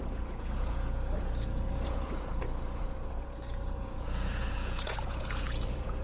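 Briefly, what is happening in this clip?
Boat's outboard motor running steadily at trolling speed, with wind and water noise and a few light clicks.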